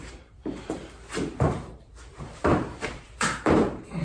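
A person doing a burpee on rubber gym floor mats: scuffs and thuds as the body drops to the floor and pushes back up, then a sharp clap and a heavy landing thump from the jump near the end.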